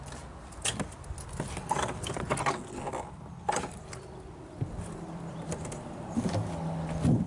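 Footsteps and clicks of someone walking with a handheld camera, over a low steady hum, with a louder bump near the end.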